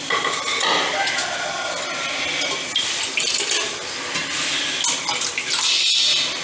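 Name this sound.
pouring water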